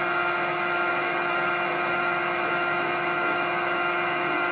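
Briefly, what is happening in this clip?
Bedini-type pulse motor with 15 run coils and ten TIP31 transistor drivers running at high speed: a steady whine made of many pitches at once, holding even throughout.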